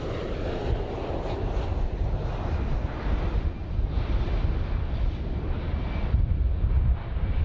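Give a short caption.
Boeing 727 jet engines running on landing approach.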